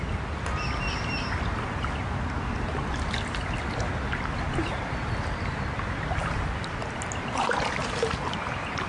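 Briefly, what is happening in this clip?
Water trickling and sloshing around a kayak's hull as it moves along the creek, with scattered paddle splashes and knocks.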